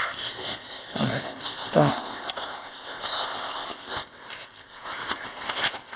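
Plastic packaging crinkling and rustling as a small metal tripod and a bagged phone holder are handled, with a few light clicks.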